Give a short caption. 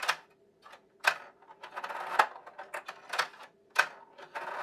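Plastic balls rolling and clattering down the zigzag plastic ramps of a toddler's ball-drop roller-coaster toy: a string of sharp clacks as the balls drop from ramp to ramp, with short rolling stretches between.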